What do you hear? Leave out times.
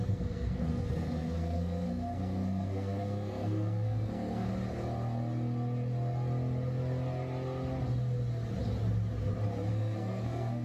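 Mazda RX-7's three-rotor rotary engine running at steady raised revs while being tuned, its pitch drifting only slightly up and down, with no full-throttle sweeps.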